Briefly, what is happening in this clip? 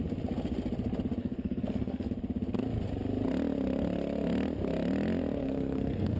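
Dirt bike engine running as it is ridden over a rough dirt trail.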